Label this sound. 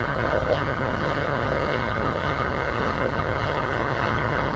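swimmer splashing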